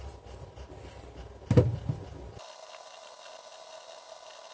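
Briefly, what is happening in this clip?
Handling noise from a plastic router being picked up, tipped over and set back down on a desk.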